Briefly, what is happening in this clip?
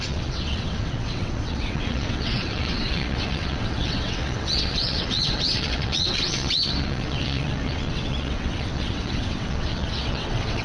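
Small birds chirping and calling.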